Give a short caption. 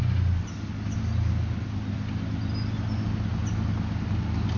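Toyota LandCruiser 80 series engine running as the vehicle moves along a dirt track.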